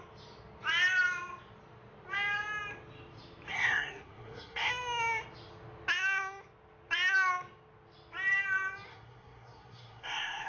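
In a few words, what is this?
cat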